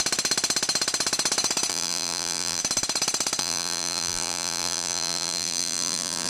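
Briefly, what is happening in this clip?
Corded electric jackhammer hammering steadily without a break, its chisel bit breaking up the concrete of a swimming pool shell.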